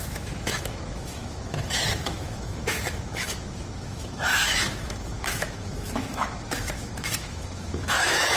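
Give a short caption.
Steel plastering trowel scraping plaster compound onto drywall in many short strokes.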